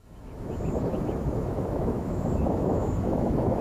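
Low, steady outdoor rumble of wind noise that fades in from silence at the very start.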